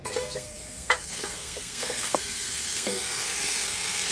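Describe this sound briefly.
Seasoned meat sizzling steadily as it hits a hot metal pot over a charcoal fire and is stirred with a wooden spoon.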